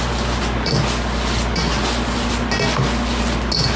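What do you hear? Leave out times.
Hands mixing and kneading a grated cassava, coconut and sugar mixture in a stainless steel mixing bowl.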